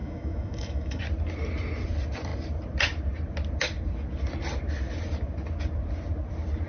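Plastic parts of a Milwaukee M18 random orbit sander being handled as its dust canister is fitted on: light rubbing and rattling, with two sharp plastic clicks under a second apart about halfway through.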